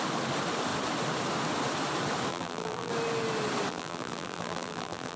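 Water pouring out of a stone culvert and over a low step into a channel: a steady, continuous rushing.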